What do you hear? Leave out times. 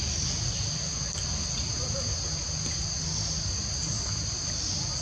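Insects droning steadily on two even high pitches.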